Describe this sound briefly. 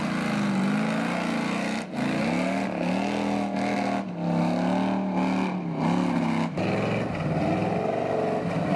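Engine of a lifted Ford SUV mud truck revving up and down over and over as it churns through deep mud on giant tyres, with mud and water splashing.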